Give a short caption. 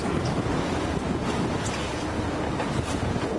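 Steady wind rushing over the microphone on a moving sportfishing boat, with the rumble of the boat and the sea running beneath it.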